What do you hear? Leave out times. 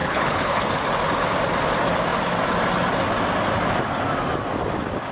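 Detroit Diesel Series 60 12.7-litre straight-six turbo diesel in a Kenworth T800 semi truck idling steadily.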